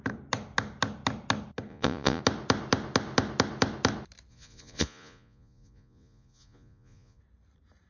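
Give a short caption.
Hand-tool work on a workpiece.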